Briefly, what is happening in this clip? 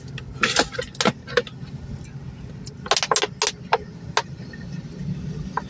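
Thin plastic water bottle crinkling and crackling in the hand as it is drunk from.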